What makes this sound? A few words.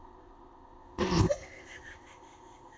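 dog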